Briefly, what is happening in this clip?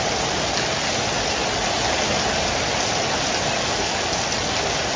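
Heavy rain falling: a steady, even hiss with no let-up.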